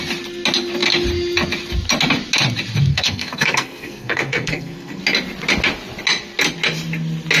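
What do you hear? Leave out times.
Ratcheting wrench clicking in quick runs while bolts on a concrete mixer's clutch assembly are turned, with light metal knocks of the tool on the fittings.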